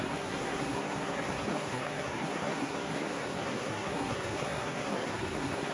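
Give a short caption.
Rocky mountain stream rushing and splashing over boulders in small cascades: a steady, unbroken rush of water.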